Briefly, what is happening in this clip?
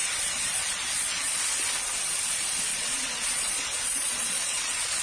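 Shredded ash gourd frying in hot oil and spice paste in a metal pan: a steady sizzling hiss that slowly dies down, while a metal spatula stirs it.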